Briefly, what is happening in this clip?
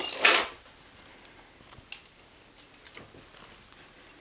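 Narrow glass mosaic tile strips clinking against one another as they are handled and pressed into thinset mortar.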